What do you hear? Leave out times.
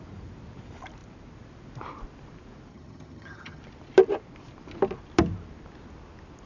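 Scattered knocks and bumps on a kayak hull as a tenkara rod and gear are handled.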